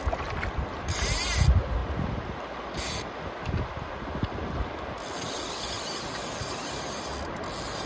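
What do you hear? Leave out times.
Hardy Perfect fly reel's click check buzzing in several runs as a hooked fish pulls line off it.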